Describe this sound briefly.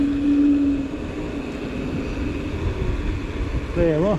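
Wind buffeting the microphone of a helmet- or chest-mounted action camera on a moving mountain bike, with the hum of knobby tyres rolling on asphalt, wavering in pitch with speed.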